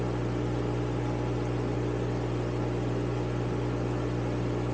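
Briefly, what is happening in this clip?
A steady low mechanical hum, as from a running motor or fan.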